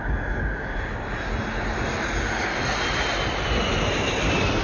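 Jet airliner's engines running at takeoff power as it passes close by, the noise growing steadily louder, with a whine that falls slowly in pitch in the second half.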